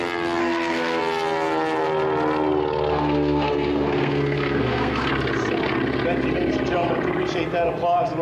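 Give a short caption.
Twin radial piston engines and propellers of a vintage twin-engine airplane droning overhead during an aerobatic smoke display, the pitch sliding up and down as the plane moves through its manoeuvres.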